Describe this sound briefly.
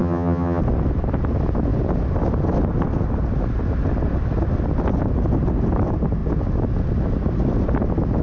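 Steady wind buffeting the microphone of a moving vehicle, over a constant low road rumble, with a few faint ticks.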